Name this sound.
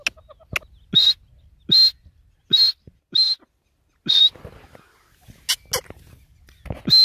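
partridge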